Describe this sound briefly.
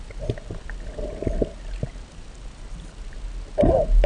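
Muffled underwater sound heard through a camera's waterproof housing.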